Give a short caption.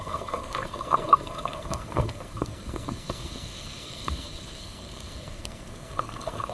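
A scuba diver breathing through a regulator underwater.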